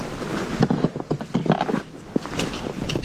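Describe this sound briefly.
Wind buffeting the microphone in uneven gusts, with rustling and irregular knocks of handling noise.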